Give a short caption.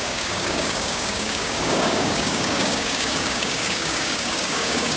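Pumped water running down a newly built stone cascade, splashing and trickling over rocks and cobbles into the pond, on its first test run.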